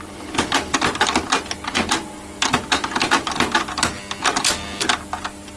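Märklin model railcar clicking and clattering as it runs over the track, an irregular run of small sharp clicks lasting about four and a half seconds over a faint steady hum.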